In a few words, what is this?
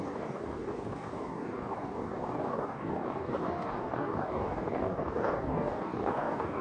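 wind noise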